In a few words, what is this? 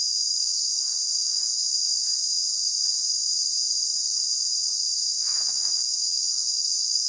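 insects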